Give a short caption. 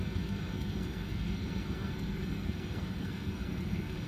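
Steady low rumble inside a Boeing 757's passenger cabin on the ground.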